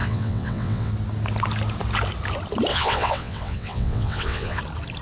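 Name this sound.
fish splashing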